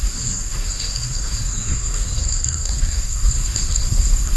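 Wind rumbling on the microphone, over a steady high-pitched drone of insects. A second, shorter insect call comes and goes about once a second.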